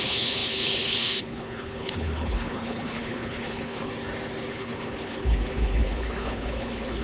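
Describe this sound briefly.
Compressed-air blow gun blasting water off a car's paint.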